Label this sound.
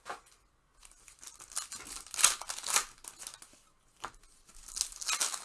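card pack wrapper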